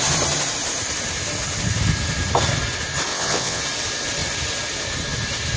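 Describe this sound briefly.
Soviet L-class steam locomotive moving slowly.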